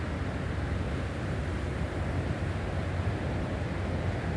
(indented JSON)
{
  "title": "Toulouse, France - motorway",
  "date": "2021-11-01 17:00:00",
  "description": "motorway, engine, aircraft, traffic",
  "latitude": "43.62",
  "longitude": "1.48",
  "altitude": "136",
  "timezone": "Europe/Paris"
}